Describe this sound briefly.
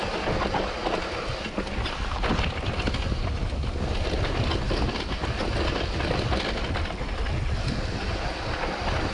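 Mountain bike descending a rough trail: continuous rumble of tyres over dirt and stones with rapid clattering from the bike, and wind buffeting the microphone.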